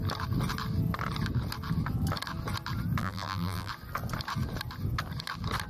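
Footsteps on a paved road, hard knocks about two to three times a second, over a steady low rumble of wind on the microphone.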